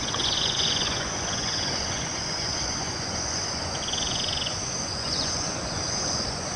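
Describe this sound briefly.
A faint chorus of calling insects and frogs in wet riverside vegetation: a steady high chirring.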